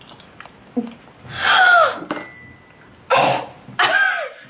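Girls' vocal reactions to a disgusting-tasting jelly bean: a loud cry of disgust that falls in pitch about two seconds in, then a sharp gasp and another falling cry mixed with laughter near the end.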